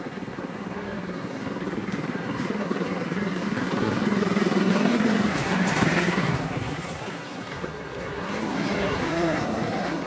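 Motorcycle engines passing by, the sound swelling to its loudest about halfway through and again, a little less, a few seconds later.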